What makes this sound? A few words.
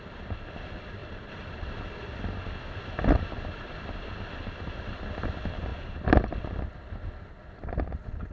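mountain bike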